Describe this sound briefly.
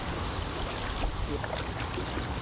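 Kayak being paddled on a creek: water dripping and splashing off the paddle in many small irregular ticks, over a steady low rumble of wind on the microphone.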